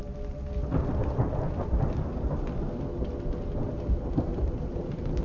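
Thunder rumbling over steady rain, swelling louder about half a second in and then rolling on.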